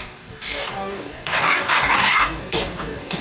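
A metal ladle stirring and scraping in a clay pot of egg curry masala as thick coconut milk is stirred in. The strokes are soft at first and grow louder about halfway through, with a couple of sharp clinks near the end.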